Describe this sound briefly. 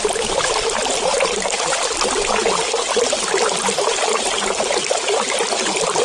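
Steady, unbroken running-water noise, like a trickling stream.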